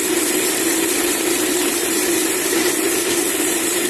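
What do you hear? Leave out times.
Wood lathe running with a steady hum while a turning tool cuts the spinning cherry wood, a scraping hiss that comes and goes.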